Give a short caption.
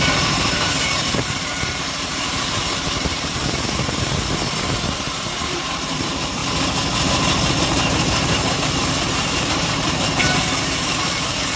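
Homemade band sawmill running, its band blade ripping old teak into boards; the cutting noise swells and eases several times as the wood is fed through.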